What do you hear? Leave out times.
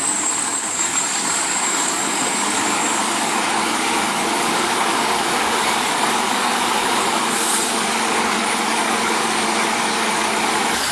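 Volvo tanker truck's diesel engine working hard as it pulls through deep mud, under a steady hiss.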